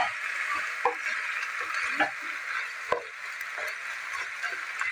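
Broccoli, bell pepper and meat sizzling in a hot nonstick wok while a spatula stirs them, with a scrape or knock of the spatula against the pan about once a second.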